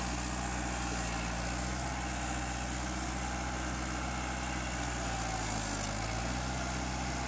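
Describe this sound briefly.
New Holland 70-56 tractor engine running steadily under load as it pulls a plough through the soil.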